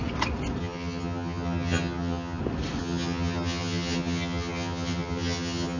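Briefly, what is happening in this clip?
A man chewing a mouthful of sandwich, with a few faint mouth clicks and a napkin rustling, over a steady low hum in a truck cab.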